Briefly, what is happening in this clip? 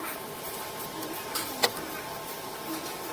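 Stainless steel pieces being picked up and set down on a tabletop.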